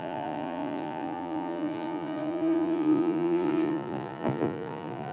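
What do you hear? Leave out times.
E233-series electric train standing at a platform with its doors open: its onboard equipment hums in several steady tones that slowly rise in pitch.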